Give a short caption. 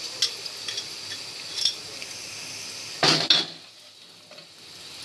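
Crushed garlic and red chilli frying in hot oil in a nonstick pan: a light sizzle with clicks of a metal spatula stirring.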